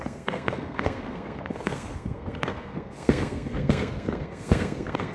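Fireworks going off, with many overlapping bangs and crackles at irregular intervals. The loudest bangs come in the second half, and there is a brief high whistle just before the middle.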